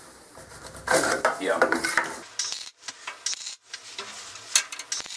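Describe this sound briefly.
Wood scraping and rubbing against steel as a wooden strap is slid into a steel bracket.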